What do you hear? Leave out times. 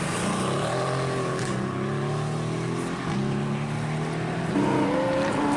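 Sports cars, among them a Mercedes-AMG GT and a Lamborghini Huracán, accelerating hard away one after another. Their engines rev up sharply and shift up through the gears several times, with loud exhaust.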